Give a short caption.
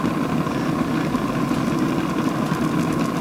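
Gas top burner of a Tepro Toronto top-heat steak grill, turned up high and at operating temperature, running with a steady, even hiss and a faint steady tone.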